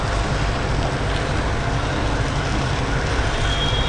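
A steady low rumble, with a thin high steady tone starting near the end.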